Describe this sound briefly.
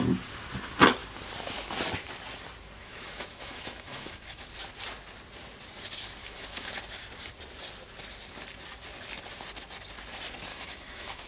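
Paper towel rubbing and wiping over plastic power-tool parts, with scattered light clicks and knocks as the pieces are handled and set down.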